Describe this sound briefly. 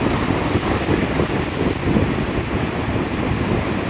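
Large ocean surf breaking continuously, a steady rushing noise, with wind buffeting the microphone.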